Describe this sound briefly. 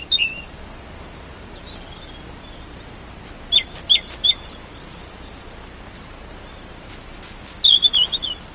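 European robin singing.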